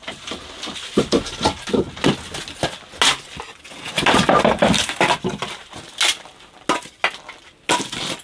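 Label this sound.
firewood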